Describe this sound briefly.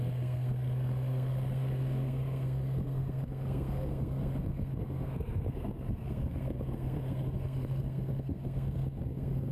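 A race car's six-cylinder engine, heard up close, running hard at steady high revs under a rough rumble of noise.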